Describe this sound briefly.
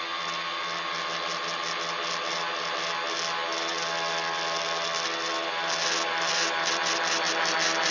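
Tricopter's three electric motors and propellers whining steadily, heard up close from the phone riding on the craft.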